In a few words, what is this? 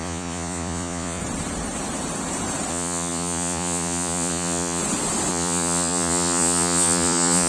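stream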